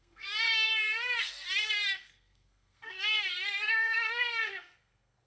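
A nine-month-old baby's voice: two long, loud, high-pitched drawn-out vowel sounds of about two seconds each, the first dipping in pitch in its middle.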